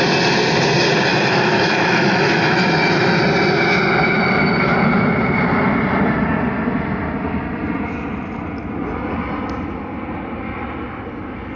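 Airbus A340-300's four CFM56-5C turbofan engines at takeoff climb power, a steady jet sound that starts fading about three and a half seconds in as the airliner climbs away, the higher tones dropping out first.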